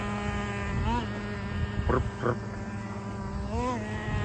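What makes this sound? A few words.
nitro RC engine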